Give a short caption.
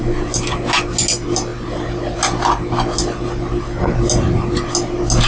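Scattered faint clicks of a computer mouse and keyboard, irregularly spaced.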